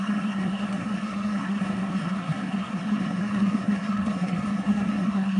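Stadium crowd cheering and applauding with a steady, unbroken noise, heard from a television's speaker.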